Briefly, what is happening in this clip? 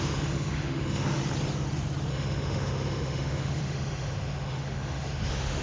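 Beach ambience: a steady low rumble under a hiss of wind and surf.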